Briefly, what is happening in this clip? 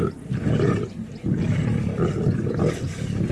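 A pride of young lions giving deep, guttural growls as they crowd together and compete over a fresh kill in a feeding frenzy. The growling is continuous.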